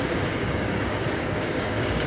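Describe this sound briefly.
Tracked forestry harvester at work: its engine and hydraulics run steadily under a high whine while the harvester head feeds and delimbs a stem and cross-cuts it into logs.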